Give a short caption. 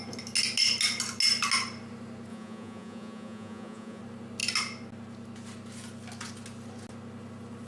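Kitchenware being handled: a metal spoon clinking against a ceramic bowl.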